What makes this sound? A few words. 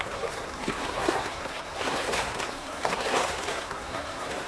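aquarium water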